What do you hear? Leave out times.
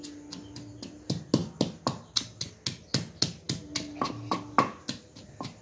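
Wooden pestle pounding ginger, garlic and green chillies in a small black stone mortar (kundi).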